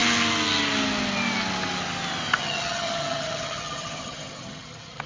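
RC scale helicopter's drive and rotors spinning down after landing: a whine that falls steadily in pitch and fades away. There is a brief click about halfway through and another near the end.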